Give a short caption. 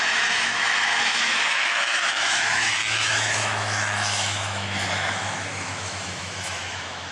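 Bombardier Dash 8 Q400 turboprop, its Pratt & Whitney PW150A engines at takeoff power, passing close on its takeoff roll.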